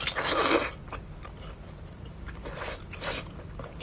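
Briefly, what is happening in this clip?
Close-miked biting and chewing of a large piece of soy-braised pork: scattered wet mouth clicks and smacks.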